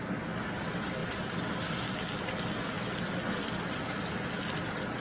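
Potato fries sizzling and crackling in hot oil in a wok, over the steady hum of a fan.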